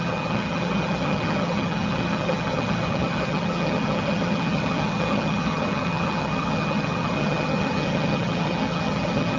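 Steady whir of a small electric fan or blower at a soldering bench, with a hum and a thin high whine; it drops away suddenly near the end.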